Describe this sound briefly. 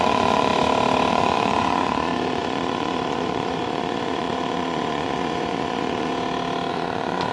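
Refrigerant recovery machine running steadily, its compressor motor humming as it pushes refrigerant from the cylinder into the air conditioner during charging.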